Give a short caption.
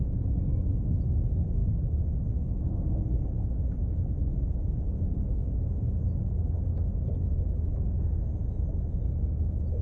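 Wind buffeting the boat-mounted camera's microphone: a loud, steady low rumble.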